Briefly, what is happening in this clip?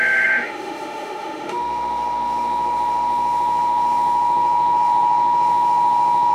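Emergency Alert System broadcast tones.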